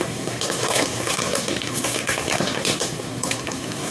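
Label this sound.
plastic bag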